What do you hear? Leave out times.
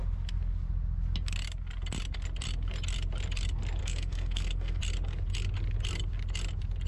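Steady low drone of a semi-truck's engine, with scattered sharp clicks and knocks.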